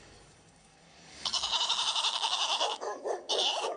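Goat bleating: a long, fast-trembling bleat starting about one and a half seconds in, followed by shorter wavering bleats near the end.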